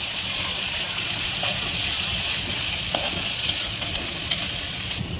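Onions frying in hot mustard oil in a kadhai: a steady sizzle with a few light taps of the stirring spoon. The sizzle drops off suddenly near the end.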